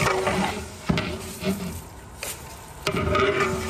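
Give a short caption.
A long-handled ladle stirring vermicelli and cashews in ghee in a large aluminium pot, scraping and knocking against the metal with sloshing liquid.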